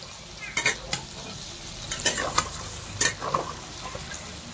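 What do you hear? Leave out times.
Chicken gizzards and liver frying in oil in a kadai, stirred with a flat metal spatula. A steady sizzle is broken by irregular sharp scrapes and clinks of the spatula against the pan, about a dozen in all.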